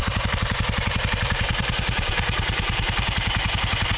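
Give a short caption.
A 2005 Indian-built Enfield motorcycle's air-cooled engine idling steadily, heard close up as a rapid, even train of firing pulses.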